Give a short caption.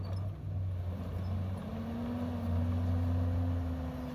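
Komatsu D51PX bulldozer's diesel engine working under load while pushing soil.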